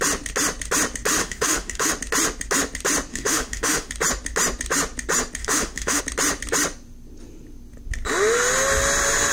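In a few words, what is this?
drill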